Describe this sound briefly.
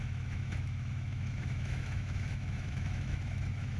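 Cruiser motorcycle engine running steadily at a constant cruising speed, heard from the rider's seat, with wind and road rush over it.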